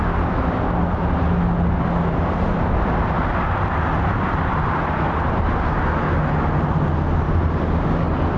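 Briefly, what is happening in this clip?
Steady road traffic noise: cars running along a busy multi-lane road, with a low engine hum under a constant rush of tyre and engine noise.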